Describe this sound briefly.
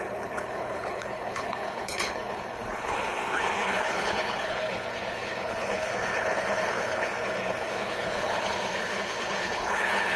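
KitchenAid Classic tilt-head stand mixer running with its wire whisk, beating eggs into pound cake batter in the stainless steel bowl: a steady motor whine with sharp clicks now and then.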